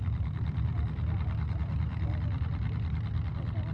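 Vintage pickup truck's engine running at a steady speed in a mud pit, a low rumble with no revving.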